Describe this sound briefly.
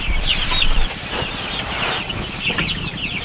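Chickens calling continuously with many short high calls, over the dry rustle of rice-husk bedding being poured from a sack and spread by hand.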